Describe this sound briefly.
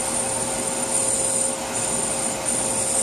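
Bosch brake lathe running, its motor and spinning brake rotor giving a steady hum.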